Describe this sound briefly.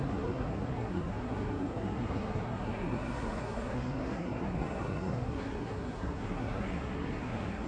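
Moscow Metro train running at a station platform.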